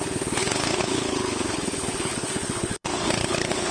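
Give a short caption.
Small 5 hp Briggs & Stratton flathead single-cylinder engine running on a go-kart, with a fast, even firing beat.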